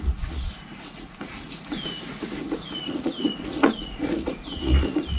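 A hand screwdriver driving an old screw into the wooden strip along a boat hull: faint clicks and creaks, with repeated high squeaky chirps, each dipping a little in pitch, and one sharper click near the middle.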